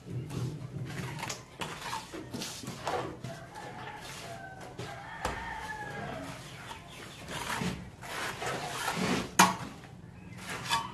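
Steel trowel scraping and tapping mortar around a plastic switch box on a concrete-block wall, with a rooster crowing in the background about halfway through.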